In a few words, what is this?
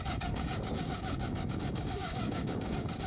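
car engine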